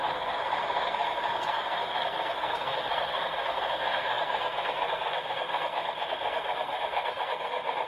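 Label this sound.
model train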